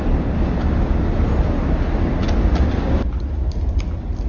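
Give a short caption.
Steady low drone of a ferry's engines.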